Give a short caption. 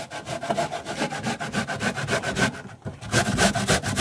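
Onions being grated on a stainless-steel box grater.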